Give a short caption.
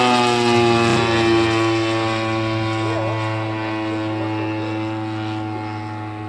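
Engine and propeller of a large-scale radio-controlled P-39 Airacobra model, over 100 inches in wingspan, flying past.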